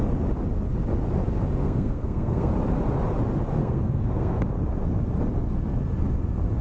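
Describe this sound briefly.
Heavy wind buffeting the camera microphone while riding a Honda CBR1100XX Super Blackbird, with the motorcycle's inline-four engine running steadily underneath.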